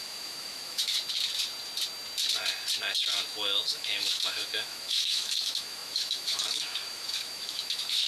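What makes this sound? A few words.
foil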